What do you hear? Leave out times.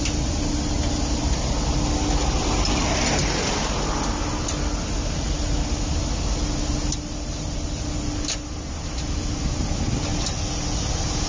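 Steady machine drone, like an engine running, with a constant low hum throughout. Scattered sharp metal clicks and light knocks come from handling the air-filter housing and its cover clamps.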